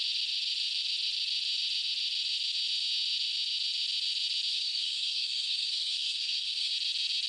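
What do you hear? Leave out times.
A dense chorus of many cicadas singing at once: a loud, steady, high-pitched drone that does not let up.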